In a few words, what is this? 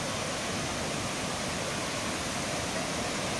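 floodwater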